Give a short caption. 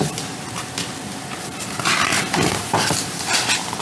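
Page of a large hardcover picture book being turned.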